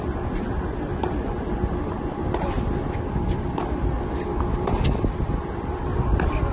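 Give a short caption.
Tennis balls struck back and forth in a baseline rally.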